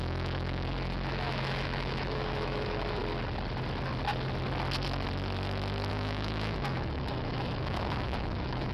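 Loud, steady engine drone and road noise from a moving vehicle in highway traffic; the engine note changes abruptly about six and a half seconds in.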